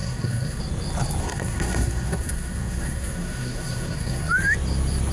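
Crickets chirping in a rapid, even pulse over a steady high insect hum, with a couple of faint clicks about one and a half seconds in. Near the end a short rising bird whistle, the loudest sound, cuts in.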